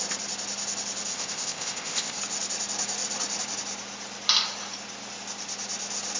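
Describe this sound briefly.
Pencil scratching on sketchbook paper in quick back-and-forth shading strokes, filling in a dark area of a drawing.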